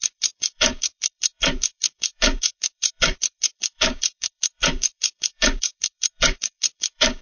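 Rapid, even clock-like ticking of a quiz countdown timer marking the time to answer, several ticks a second, with a heavier tick a little under once a second.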